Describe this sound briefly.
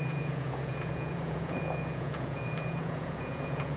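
Ford Super Duty bucket truck's engine running steadily as the truck is driven about.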